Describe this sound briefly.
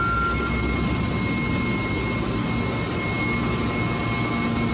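Hydraulic metal baler's power unit running steadily.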